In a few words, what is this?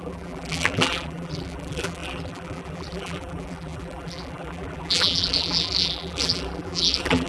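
knife chopping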